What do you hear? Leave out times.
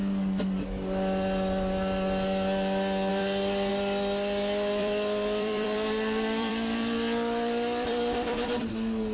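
A sport compact race car's engine heard from inside the cockpit, running hard as it laps an oval.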